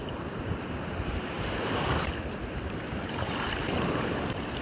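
Shallow surf washing on the shore with wind buffeting the microphone, and a short sharper noise about two seconds in.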